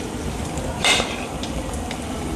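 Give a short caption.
Marinated chicken pieces shallow-frying in oil in a pan with a soft, steady sizzle.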